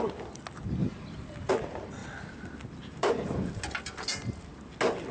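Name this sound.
hammer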